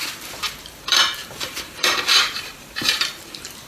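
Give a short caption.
Plate and metal utensils being handled on a dining table: light scraping and rustling.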